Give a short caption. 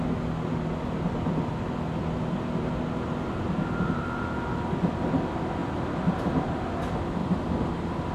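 Running sound heard inside a Tobu 8000 series motor car (MoHa 8270) between stations: steady rumble of the wheels on the rails with the traction motors' hum and whine. The whine's pitch sinks slowly, and a few scattered knocks come through.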